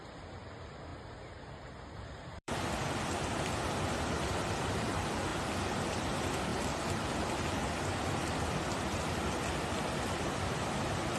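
Steady rushing of floodwater and rain. About two and a half seconds in it cuts out for an instant and comes back much louder: a fast, muddy flood torrent rushing down a street between houses.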